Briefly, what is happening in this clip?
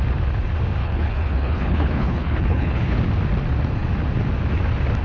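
Wind rushing over a handlebar-mounted camera's microphone as a road bike rolls at speed.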